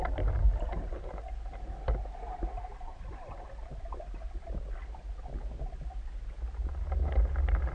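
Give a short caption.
Muffled underwater noise heard through a speargun-mounted camera: a low rumble of moving water with scattered clicks and knocks, swelling now and then as the diver swims.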